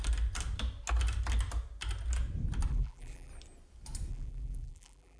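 Typing on a computer keyboard: a quick run of keystrokes lasting about three seconds, entering a short name into a text field.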